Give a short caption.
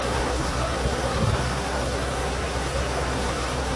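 Gibson 3-ton heat pump outdoor unit running in winter heating mode: a steady hum of the compressor with a faint steady tone, under the rush of air from the spinning condenser fan.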